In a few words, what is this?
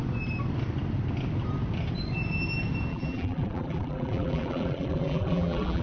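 wind noise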